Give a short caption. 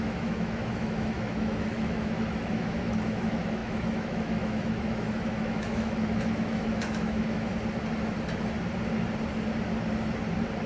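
Steady kitchen machinery hum, a low drone with a hiss over it, with a few faint clinks scattered through.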